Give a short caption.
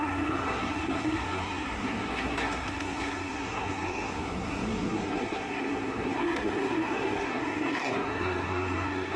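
Wheeled hydraulic excavator's diesel engine running, with a steady mechanical whine.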